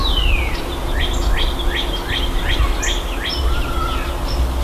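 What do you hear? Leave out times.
A bird singing: a long falling whistle.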